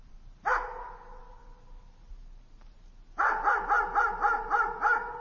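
A dog barking: a single bark that trails off with a ringing echo, then a quick run of about nine barks, roughly four a second.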